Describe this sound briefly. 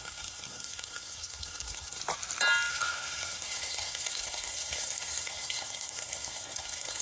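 Potato wedges frying in hot oil in a metal pot, a steady sizzle. A knife clinks and scrapes against the pot now and then as the wedges are turned.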